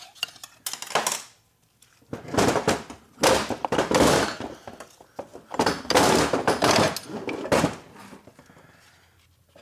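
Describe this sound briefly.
Metal automatic-transmission parts and case clanking, knocking and clinking against a steel workbench as the transmission is taken apart by hand. The strikes are irregular.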